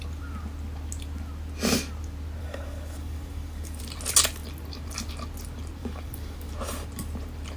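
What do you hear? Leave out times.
Chewing and a few short slurps of spicy instant noodles eaten with chopsticks, over a steady low hum.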